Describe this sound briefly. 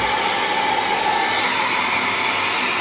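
Handheld electric hair dryer running steadily.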